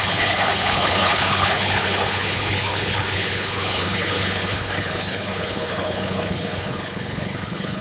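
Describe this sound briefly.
Kubota tracked combine harvester's diesel engine running steadily as the machine drives along on its tracks.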